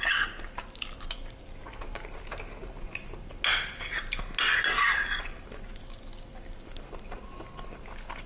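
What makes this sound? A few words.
cutlery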